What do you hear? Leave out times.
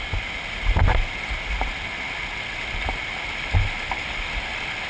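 Irregular footsteps and knocks of the camera being carried along a dirt and rock trail.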